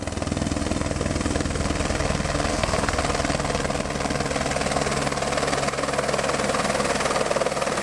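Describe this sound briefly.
Light helicopter hovering close overhead with a concrete bucket slung beneath it on a long line. Its rotor makes a steady thrum, with a thin high whine above it.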